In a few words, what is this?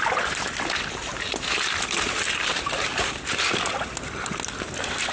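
water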